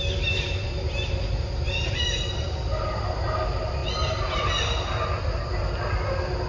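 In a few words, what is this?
animal calls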